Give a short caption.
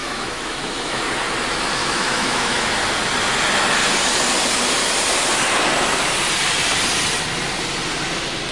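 Water spray from a Belanger Saber SL1 automatic car wash hitting the car, heard from inside the cabin.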